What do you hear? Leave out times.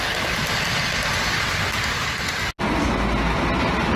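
Model trains running on the track: a steady hiss of small wheels on rail that grows louder as the cars pass close.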